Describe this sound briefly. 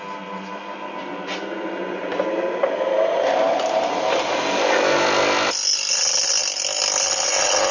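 Bench grinder motor running up to speed.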